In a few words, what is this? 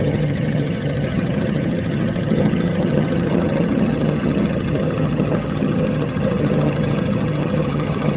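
road roller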